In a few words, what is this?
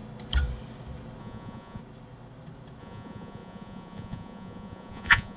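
mouse clicks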